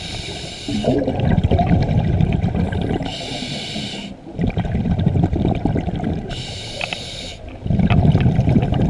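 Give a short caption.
Scuba diver breathing through a regulator underwater.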